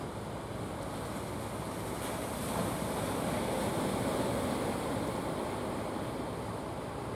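Sea surf rushing on the shore, with wind on the microphone. The rush builds about two and a half seconds in and eases near the end.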